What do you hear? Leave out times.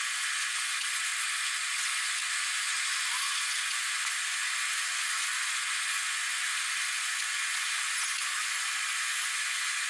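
Steady thin, high hiss with scattered sharp ticks and clicks as orange-gloved fingers work thick gasket sealant around a lathe headstock's cover flange.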